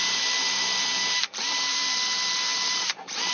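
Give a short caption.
Cordless drill spinning a wire cup brush against the rusty steel head of a sledge hammer, scouring off rust.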